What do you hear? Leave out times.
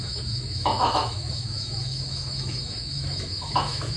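Steady, high-pitched chorus of insects trilling without a break, over a low steady rumble.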